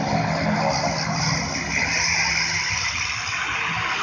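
Cessna Super Sky Caravan's turboprop engine and propeller running at taxi power, a steady hum with a propeller tone, growing a little fainter as the plane taxis away.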